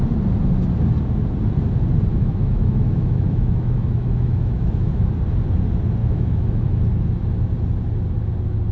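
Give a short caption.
Cabin sound of a 2015 Dodge Charger R/T Scat Pack with its 6.4-litre Hemi V8 cruising at highway speed: a steady low engine drone mixed with road and tyre noise.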